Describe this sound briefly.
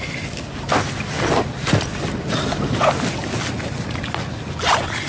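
A fabric backpack being handled and rummaged through: a string of short rustles and zip pulls, with a couple of sharp clicks.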